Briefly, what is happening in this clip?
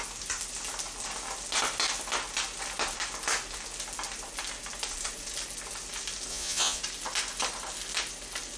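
Mackerel fillet frying in cooking oil in a frying pan: a steady sizzle with frequent sharp crackles and pops of spattering oil.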